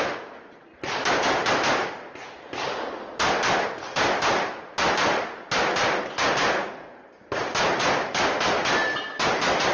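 Handgun fired in rapid strings of two to four shots, the clusters separated by short pauses, during a competitive run through a USPSA stage. Each shot is sharp and trails off briefly.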